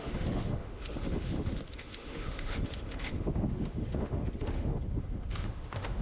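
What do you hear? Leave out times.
Wind buffeting the microphone in a steady low rumble.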